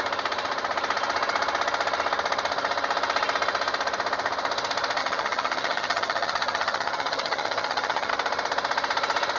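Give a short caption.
Remote-controlled jackhammer pounding reinforced concrete in rapid, continuous blows.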